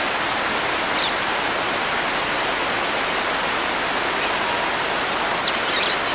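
Tropical forest ambience: a steady high-pitched insect drone over an even hiss, with a few short bird chirps, one about a second in and a small cluster near the end.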